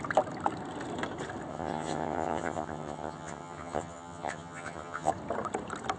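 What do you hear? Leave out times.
Water trickling and splashing along the hull of a small sailing dinghy underway, with many small irregular splashes and ticks.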